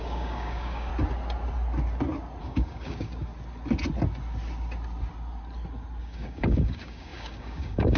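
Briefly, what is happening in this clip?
Handling noise in a car trunk: scattered knocks, taps and rustles as the trunk floor cover and trim are moved to reach the tire kit compartment.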